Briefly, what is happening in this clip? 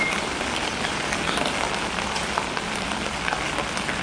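Steady rain falling, with many small drops and drips striking wet surfaces.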